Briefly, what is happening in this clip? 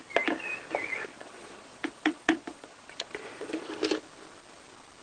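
Plastic siphon tube sucking brake fluid out of a motorcycle brake master-cylinder reservoir.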